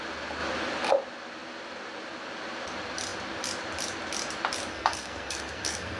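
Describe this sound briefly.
Light clicks and taps of tools and parts being handled on top of an engine.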